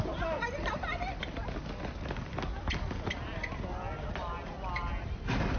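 High-pitched voices calling out across an outdoor basketball court during play, over scattered sharp ball bounces and footsteps. A single loud thump comes near the end.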